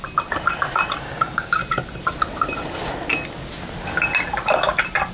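Paintbrush being rinsed in a glass jar of water: a quick run of small clinks of the brush against the glass with light sloshing, then a few more clinks about three and a half seconds in.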